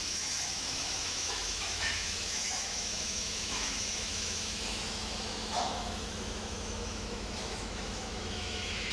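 Steady mains hum with a fan-like hiss, typical of a transformer MIG welding machine switched on and idling. A few light knocks come from handling, one near the start and one about five and a half seconds in.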